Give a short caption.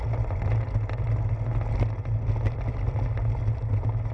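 Steady low rumble and rattle of a bicycle rolling over brick pavement and sidewalk, transmitted through a seat-post-mounted GoPro, with many sharp knocks from bumps and pavement joints.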